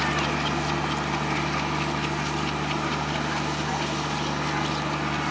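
Bangladesh Railway passenger train running slowly over broad-gauge track, with a steady low drone and many short irregular clacks of the wheels over rail joints and points.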